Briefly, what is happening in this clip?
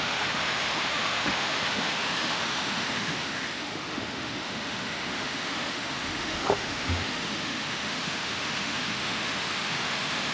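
Small waterfall splashing over a rock ledge into a pool, a steady rush of water.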